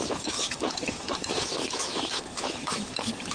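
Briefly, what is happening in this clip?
A person eating from a bowl with chopsticks.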